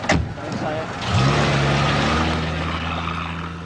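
A sharp knock like a car door shutting, then the taxi's engine starts: its pitch rises and settles into a steady run that slowly fades, as of the car pulling away.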